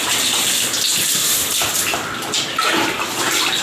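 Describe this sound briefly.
Water poured from a plastic mug over long, shampoo-lathered hair, rinsing it out and splashing onto the wet floor in uneven pours and spatters.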